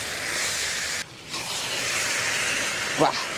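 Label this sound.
frying food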